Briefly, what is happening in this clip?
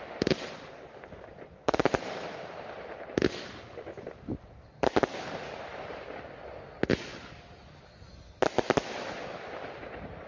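Fireworks display without aerial shells, fired from the ground: a steady string of sharp launch pops, irregular and sometimes several in quick succession, with hissing and crackle between.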